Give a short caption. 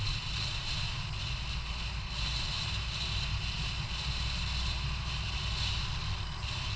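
Wind buffeting the microphone of a bicycle-mounted action camera over the steady rumble of tyres on asphalt.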